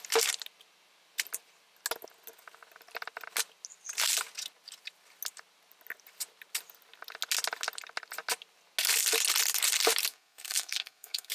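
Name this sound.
paper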